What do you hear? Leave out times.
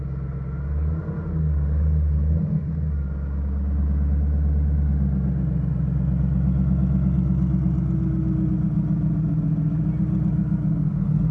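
A modified Ford Mustang's engine running loudly at low speed as the car rolls slowly up.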